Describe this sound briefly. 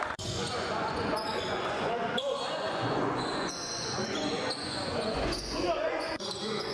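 Indoor basketball game sound in a gym: a ball bouncing on the hardwood court and players' voices, echoing in the hall.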